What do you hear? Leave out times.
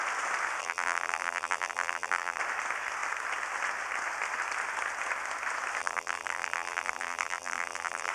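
Sustained audience applause.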